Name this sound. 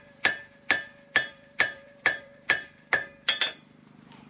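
hammer on anvil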